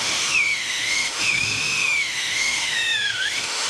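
Corded electric drill with a 1-inch bit boring up into an insulated roof panel, its motor whine wavering and dipping in pitch as the bit bites and the load changes.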